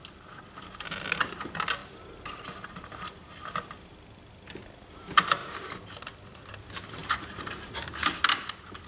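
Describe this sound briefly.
Small clicks and rustles of fingers working a flat ribbon cable and thin wires out of the plastic clips on a Brother HL-1110 laser printer's laser unit.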